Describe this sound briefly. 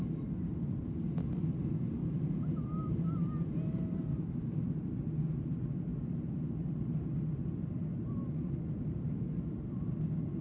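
Boeing 737-800's CFM56-7B turbofan engines at takeoff power, heard inside the cabin as a steady low rumble together with the runway noise of the takeoff roll.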